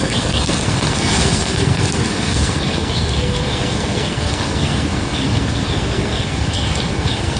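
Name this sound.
bird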